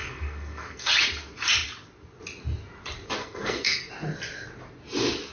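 Eating noises at close range: a string of short, separate mouth sounds and sniffs of breath, about half a dozen spread over a few seconds, as fufu and stew are eaten.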